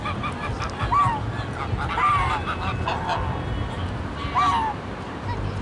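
Domestic geese honking: a quick string of short honks, then four louder single honks spread over the next few seconds.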